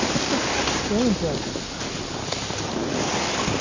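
Steady outdoor hiss on the microphone, with a faint voice briefly about a second in and a swell of higher hiss around three seconds in.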